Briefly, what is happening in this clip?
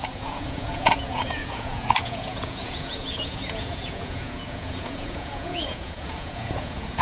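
A knife slicing through a firm green guava, with a few sharp clicks as the blade cuts through.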